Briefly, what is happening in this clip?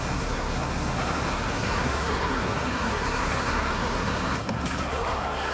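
Backhoe engine running steadily while the bucket digs out a tree stump, its pitch shifting a few times as the hydraulics take load.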